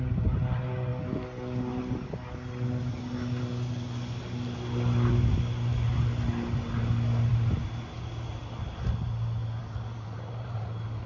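Light propeller aircraft's engine and propeller droning steadily as it climbs away after takeoff, the drone thinning out near the end. Wind buffets the microphone throughout.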